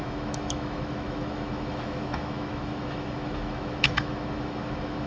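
A few short computer clicks, some in close pairs, with the loudest pair about three and a half seconds in, over a steady low hum.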